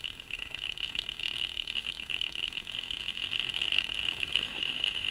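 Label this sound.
bird bathing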